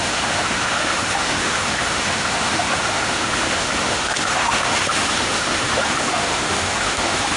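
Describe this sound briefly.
Small forest stream running steadily over rocks.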